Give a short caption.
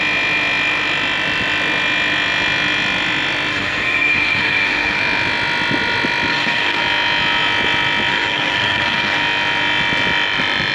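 Copeland hermetic refrigeration compressor running steadily: a continuous hum with a steady high-pitched whine, at an even level.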